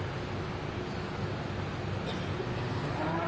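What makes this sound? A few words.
cow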